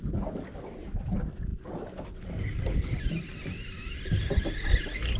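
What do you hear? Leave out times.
Small water waves lapping and knocking against the hull of a small boat, with wind on the microphone.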